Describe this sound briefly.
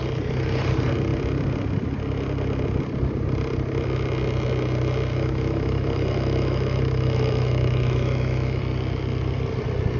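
A vehicle engine running steadily at an even, low speed, with road noise.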